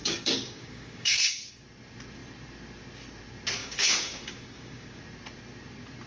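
A few sharp knocks and clacks in the first half, the loudest about a second and a half and three and a half seconds in, over a steady low hum.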